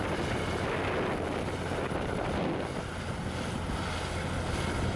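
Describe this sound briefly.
Heavy-haul semi trucks' diesel engines laboring under heavy load, pulling an 80,000 lb steel tank up a steep 18% grade.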